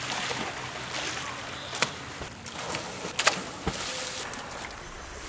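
Sea water splashing and sloshing as people jump off a concrete pier into the sea, with a few sharp slaps of water, the loudest about one and a half and three seconds in.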